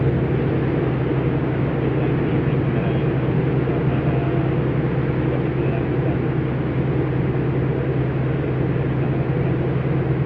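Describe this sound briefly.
Steady drone of a ship's machinery under way: a constant low hum with several steady tones, under an even rushing noise of wind and sea on an open deck.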